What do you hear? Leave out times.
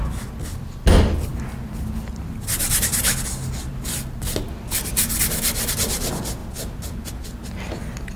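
Large paintbrush scrubbing a watery black paint wash across a textured canvas.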